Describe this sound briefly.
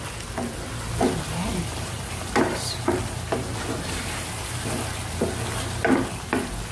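Wooden spoon stirring and cutting chicken in a thick cream sauce in a nonstick frying pan, with irregular knocks and scrapes of the spoon against the pan.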